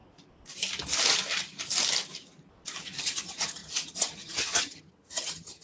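Paper Bible pages being leafed through: thin pages rustling and crinkling in three bursts.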